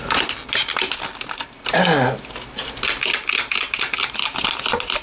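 Rear pump handle of a Buzz Bee Mega Missile foam-rocket air blaster being worked in quick short strokes, giving rapid plastic clacks at about five a second as its air tank is pressurised for a launch. About two seconds in, a brief falling voice-like sound breaks the rhythm.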